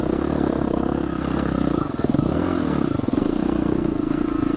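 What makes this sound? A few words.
dirt bike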